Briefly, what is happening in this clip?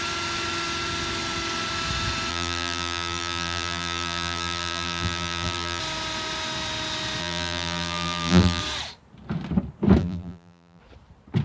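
Cordless drill driving a hole saw into the plastic wall of a water butt: a steady motor whine that slowly sags in pitch.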